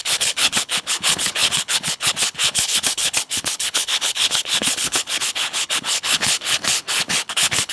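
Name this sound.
sandpaper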